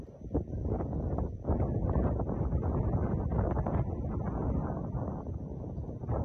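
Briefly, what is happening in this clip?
Wind buffeting a phone's microphone: a loud rushing noise that swells and drops in gusts, with a thin steady high tone behind it.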